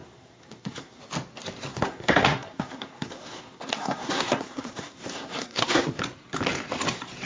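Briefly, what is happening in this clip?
Cardboard box being cut open with a pocket knife and its lid worked off.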